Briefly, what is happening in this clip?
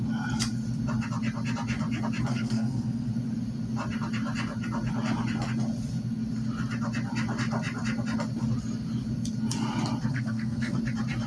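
A coin scraping the silver coating off a scratch-off lottery ticket: faint bouts of rapid back-and-forth strokes, about six of them with short pauses between, over a low steady hum.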